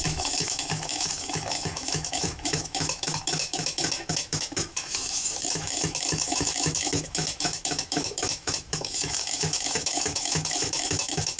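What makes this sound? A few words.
whisk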